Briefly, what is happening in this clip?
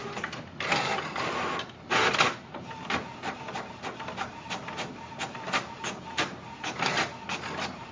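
HP OfficeJet Pro 8135e inkjet all-in-one printing a color copy.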